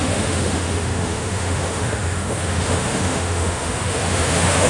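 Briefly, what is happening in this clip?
Small waves breaking and washing up a sandy beach.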